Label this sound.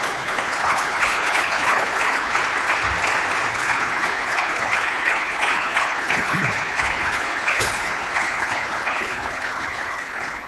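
applause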